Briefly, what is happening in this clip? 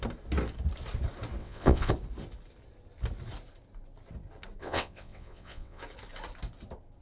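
Hands handling and opening a sealed trading-card hobby box.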